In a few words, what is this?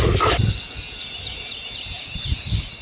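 animal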